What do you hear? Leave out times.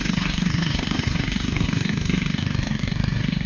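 A motor vehicle engine running steadily at a constant pace, with a fast, even pulse, heard while riding along a dirt track.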